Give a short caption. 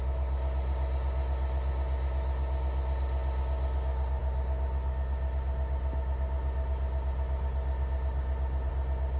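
Diesel locomotive engines of a CSX freight train running with a steady low drone and several steady tones, unchanging throughout.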